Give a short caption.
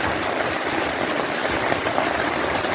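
Rain falling steadily, an even hiss of drops and running water.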